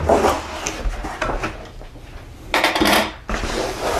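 A cardboard box holding a table saw sled kit being opened on a cast-iron saw table: cardboard scraping and rubbing, with light clinks of parts inside. The handling is loudest about three seconds in, as the lid is lifted.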